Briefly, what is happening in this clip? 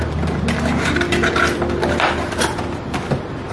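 Cardboard packaging being handled: rustling and scraping with several sharp knocks as a ribbon-tied gift box is lifted out of a cardboard shipping box and put down on a table.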